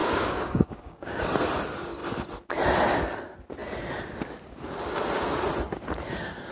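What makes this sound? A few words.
breathing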